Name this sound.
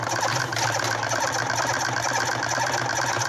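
cigarette filling machine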